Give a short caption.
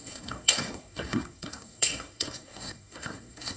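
A metal spoon stirs chunks of palm jaggery in a little water in a stainless steel pot to dissolve them, clinking and scraping against the pot in a run of irregular sharp knocks.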